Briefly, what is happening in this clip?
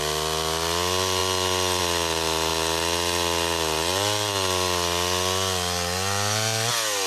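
Vintage Homelite XL-12 two-stroke chainsaw cutting through a white oak log, the engine pitch repeatedly dipping under load and recovering.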